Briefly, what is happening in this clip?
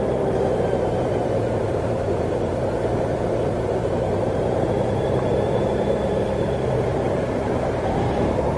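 Motorcycle engine running at low, steady revs at slow speed downhill, with road and wind noise.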